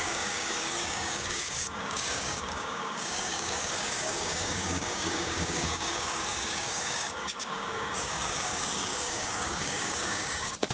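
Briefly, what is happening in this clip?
Vertical bandsaw cutting thin aluminum sheet: a steady rasping hiss of the blade through the metal.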